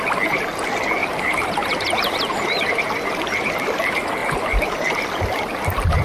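Cooking oil poured in a thin stream into a hot cast-iron skillet over a wood fire, hissing and crackling steadily as the pan begins to smoke. A faint chirping repeats in the background, and a few low thumps come near the end.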